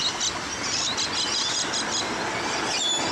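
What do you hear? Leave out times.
Cars passing on a street, each a swell of tyre and engine noise that rises and fades away.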